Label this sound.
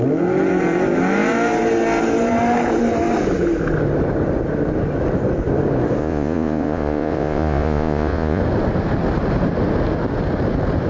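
car engine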